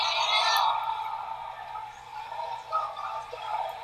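Thin, tinny show audio with almost no low end: a crowd of protesters chanting slogans. The voices are loudest in the first second and fade to a fainter haze.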